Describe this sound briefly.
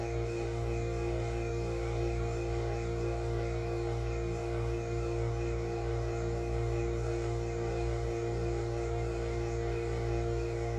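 Steady electrical hum made of several constant tones, unchanging in pitch and loudness.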